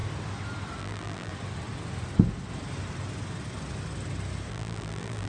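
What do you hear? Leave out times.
Steady road traffic noise from passing motorbikes and cars.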